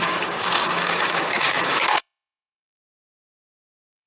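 Scissors cutting through folded card stock: soft rustling with small snipping clicks for about two seconds, after which the sound cuts off abruptly into dead silence.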